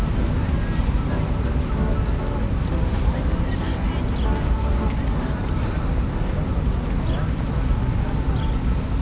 Kassel Friedrichsplatz
sitting on the stairs of the Friederichsplatz in the sun. ZoomH4 + OKM binaural mics